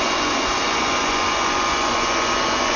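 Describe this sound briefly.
Contractor table saw running with a dado blade while a slot is cut slowly: a steady whir and hiss at an even level.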